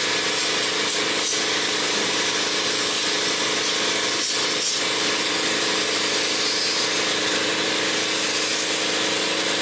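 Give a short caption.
Compressed-air gravity-feed paint spray gun hissing steadily as it sprays paint onto a car fender, over a steady mechanical hum.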